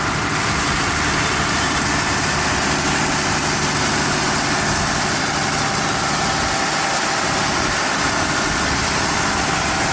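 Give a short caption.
Six-cylinder Tata diesel engine of a 62 kVA generator set running steadily, just after starting.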